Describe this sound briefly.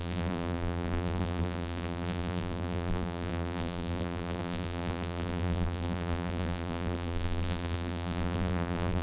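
QAV400 quadcopter's motors and propellers running, heard loud from the camera riding on the craft, a steady hum mixed with rushing wind on the microphone.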